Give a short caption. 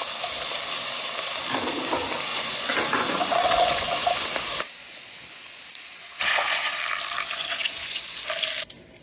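Diced celery, onion and carrot sizzling in melted butter in an enamelled pot while a spatula stirs them.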